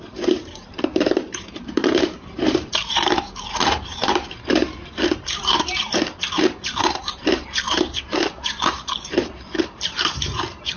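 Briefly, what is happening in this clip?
Crushed ice being crunched between the teeth close to the microphone: a rapid, continuous run of crisp cracks and crunches.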